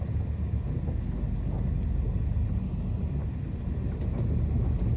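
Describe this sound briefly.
Passenger train running on the rails: a steady low rumble, with a few louder knocks.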